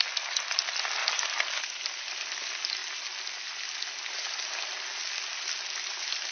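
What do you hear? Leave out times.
Flour-coated fish steaks deep-frying in hot oil in a large wok: a dense sizzling crackle full of small pops, starting as the fish go into the oil.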